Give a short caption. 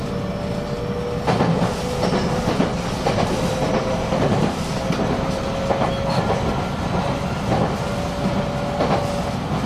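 JR West 223 series electric train heard from inside the carriage as it accelerates away from a station: the traction motors' whine rises in pitch in steps.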